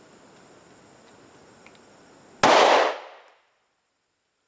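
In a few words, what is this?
pistol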